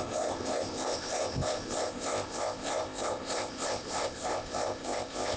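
Pen scratching on paper as figures and symbols are written, over an even background noise that swells and fades about four times a second.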